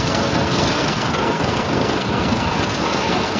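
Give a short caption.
Diesel engines of heavy earthmoving machinery running under load, a steady drone with several humming tones.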